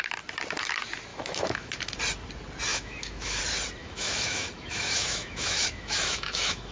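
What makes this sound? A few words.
spray paint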